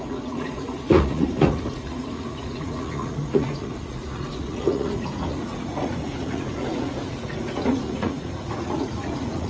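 Steady rush of running water, with a couple of sharp knocks about a second in.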